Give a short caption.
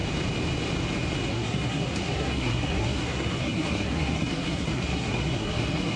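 Steady cabin noise of a Boeing 747-400 jumbo jet in flight, heard from a window seat: the jet engines and rushing airflow as a deep, even noise, with a thin steady high whine over it.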